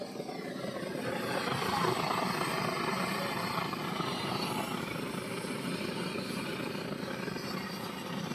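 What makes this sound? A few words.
blowtorch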